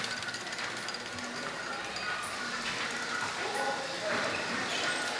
Eslite Dun-Nan B2 Art Space
record at 02 August.2008, 7pm.
An art exhibitions call "very Fun Park".
Daan District, Taipei City, Taiwan